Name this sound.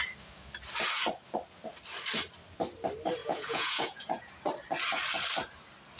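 trowel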